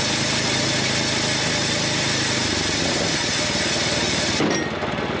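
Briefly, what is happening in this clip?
Wood-Mizer portable band sawmill running, a steady loud mechanical din of engine and band blade.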